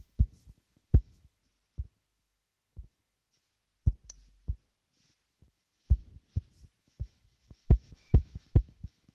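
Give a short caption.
Irregular fingertip taps on a phone's touchscreen, picked up by the phone's own microphone while colour is filled in on a drawing.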